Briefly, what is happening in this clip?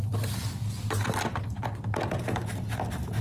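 Screwdriver working the screws on a plastic air filter box lid: irregular small clicks, ticks and scrapes of metal on plastic, over a steady low hum.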